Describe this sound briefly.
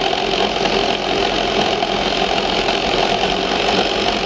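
Tamiya Ford F350 RC truck's electric motor and gearbox whining steadily as it drives, heard from a camera mounted on its body.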